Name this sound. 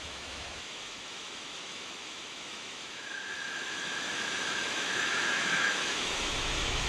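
river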